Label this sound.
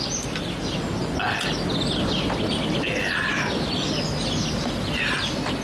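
birds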